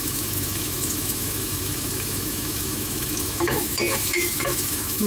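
Ginger, garlic and onion sizzling steadily in a little oil in a pot. A little past halfway, a wooden spoon stirs and knocks against the pot several times; a brief held voice comes in at the very end.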